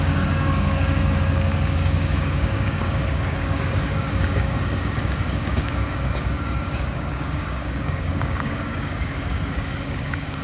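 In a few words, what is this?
train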